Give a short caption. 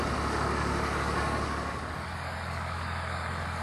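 Ford tractor engine running steadily while pulling a working John Deere 410 round baler.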